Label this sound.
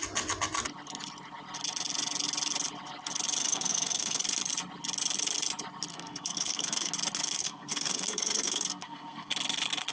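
metal scraping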